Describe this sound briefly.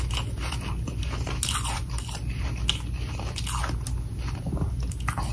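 Close-miked chewing of mouthfuls of powdery humidifier freezer frost: a run of irregular, crisp crunches as the ice is bitten and ground between the teeth, over a steady low hum.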